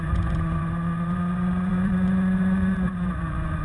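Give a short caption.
Rotax Mini Max 125cc two-stroke kart engine heard from on board at racing speed, its pitch climbing steadily as the kart accelerates down each straight.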